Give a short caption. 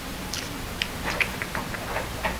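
Pen writing on paper laid on a table, signing and dating a form: faint, irregular scratches and light ticks.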